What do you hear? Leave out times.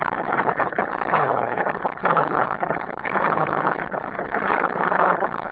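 A dog-pulled wheeled rig rolling fast over a rough dirt track: a steady rumble of wheels on gravel and dirt, full of irregular crackles and rattles.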